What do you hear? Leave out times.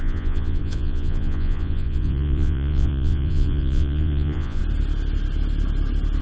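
Honda CB1100's air-cooled inline-four engine running at low speed.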